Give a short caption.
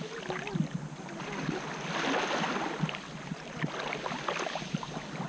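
Small waves lapping onto a shore of coarse quartz grains.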